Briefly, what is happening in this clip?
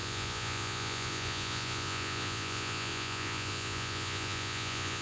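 SOOSAN STD14E crawler top-hammer drill rig running: its engine hums under the steady, rapid hammering of the TD45 hydraulic drifter driving the drill steel into rock.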